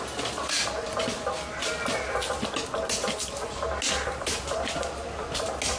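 Hand hoes chopping into and breaking up dry, clodded soil, several workers striking at an irregular pace, each blow a sharp chop.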